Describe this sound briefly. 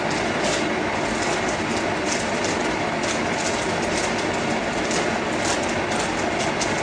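Pot of water boiling on a gas stove: a steady rushing noise with many small crackles from the bubbling.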